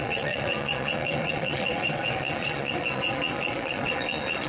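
A night insect, cricket-like, chirping steadily in an even pulse of about eight chirps a second.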